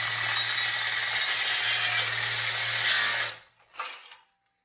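Cordless reciprocating saw running steadily, its long metal-cutting blade sawing through a weld on a steel truck frame. The saw stops abruptly about three and a half seconds in.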